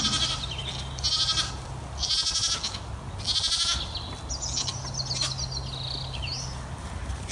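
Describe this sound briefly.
Young Zwartbles lambs bleating: short, high-pitched calls that come again and again, a few of them lower and fuller.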